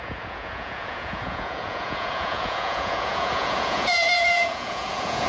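EP2K electric locomotive approaching and passing at speed, with rising rail and wheel noise. Its horn sounds twice, a sustained blast about three and a half seconds in and a shorter one near the end that drops in pitch as the locomotive passes, sounded by the crew as a greeting.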